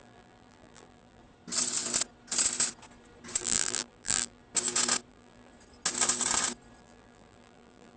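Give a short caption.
Electric arc welding.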